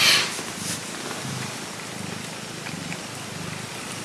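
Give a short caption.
Maine coon mother cat purring steadily and low while her kittens nurse.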